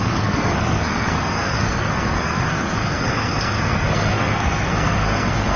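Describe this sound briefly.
Insects chirping steadily in a high pitch over a low outdoor rumble.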